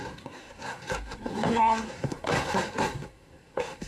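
A small box being opened and its contents handled: a sharp click at the start, then two louder knocks about half a second apart past the middle.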